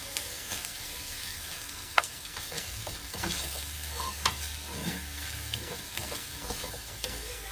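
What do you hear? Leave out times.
Ground beef frying with a steady sizzle in a stainless steel skillet while a metal slotted spatula stirs it, scraping and clicking against the pan.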